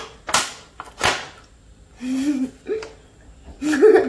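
Two sharp crackling snaps of a paper journal page as a girl bites into it and pulls it, then short closed-mouth hums and a little giggle near the end.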